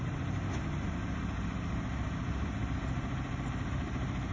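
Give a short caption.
Diesel engine of a Massey Ferguson telehandler running steadily while it handles straw bales.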